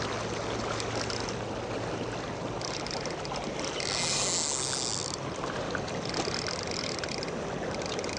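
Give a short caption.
Fast-flowing river current rushing steadily over riffles.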